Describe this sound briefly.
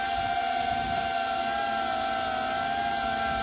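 DJI Avata 2 FPV drone hovering in place, its ducted propellers giving a steady, even whine that holds one pitch throughout.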